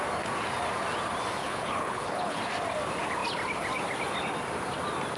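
Open-air ambience: scattered short bird chirps over a steady background hiss, with a thin high steady tone.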